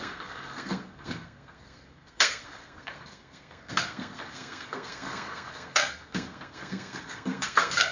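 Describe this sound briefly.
Irregular clicks and knocks from an open Daikin ceiling-cassette air-conditioner indoor unit's casing as it is handled overhead.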